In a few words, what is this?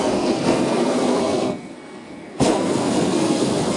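balloon burner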